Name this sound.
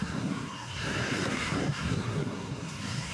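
electric drill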